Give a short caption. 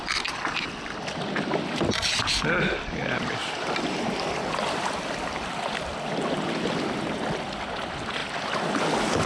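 Small waves lapping and splashing against a plastic kayak's hull, with wind buffeting the microphone and scattered small clicks and ticks throughout.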